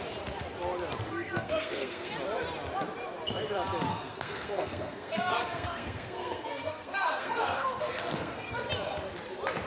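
Several voices shouting across an indoor futsal game, with the ball being kicked and bouncing on a wooden sports-hall floor in sharp knocks throughout.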